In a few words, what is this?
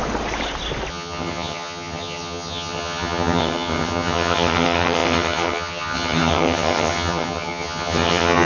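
waves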